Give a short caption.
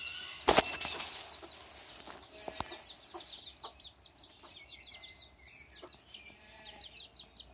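A brood of baby chicks peeping constantly in quick, high chirps, with a hen clucking in short runs now and then.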